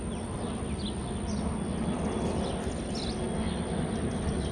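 Steady outdoor background noise with a few faint bird chirps.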